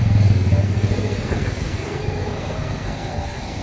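A motor vehicle engine running nearby, a low, even throb that fades out about a second in and leaves a steady hum of street traffic.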